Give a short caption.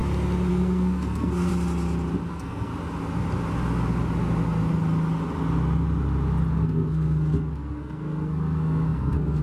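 Car engines pulling hard at full throttle in a rolling race.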